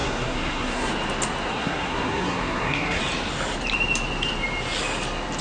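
Steady outdoor background hiss with a few short, high bird chirps about halfway through, and faint clicks of chopsticks against bowls as people eat.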